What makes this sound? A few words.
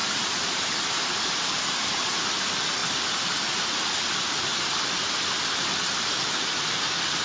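waterfall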